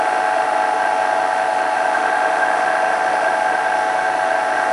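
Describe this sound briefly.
Homemade lathe running steadily, its electric motor driving the spindle and stepped pulley through a belt: a continuous hum with several steady tones.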